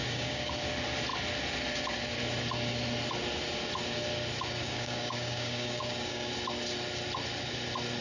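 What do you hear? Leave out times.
Eastern chipmunk giving its alarm call.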